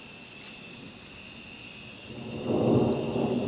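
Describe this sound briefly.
Thunder rumbling low through a thunderstorm.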